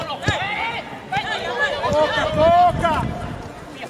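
Men's voices shouting across an outdoor football pitch, one held call loudest near the end, with a single thud of a football being kicked about half a second in.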